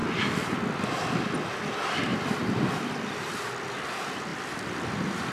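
Wind buffeting the microphone over a steady rolling rumble of longboard wheels on asphalt, swelling and easing every second or so as the board is pumped.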